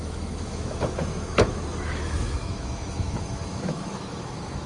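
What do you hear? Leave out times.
Carrier inverter heat-pump outdoor unit running with a steady low hum. Several clicks and knocks sound over it.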